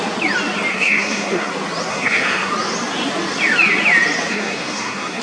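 Birds calling outdoors: short chirps that sweep quickly down in pitch, coming singly and in pairs several times, over a steady background hiss.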